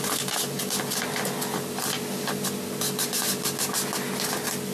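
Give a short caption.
A sheet of origami paper rustling and crackling as it is folded and creased by hand, in irregular clusters of small crisp clicks, over a faint steady hum.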